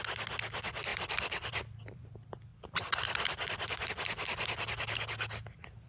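Yucca hand-drill spindle spun between the palms and grinding in the notch of a yucca hearth board: two long runs of hissing, rubbing friction with a short break between, stopping about five and a half seconds in. The drill is already smoking and is being worked under heavy downward pressure to build an ember.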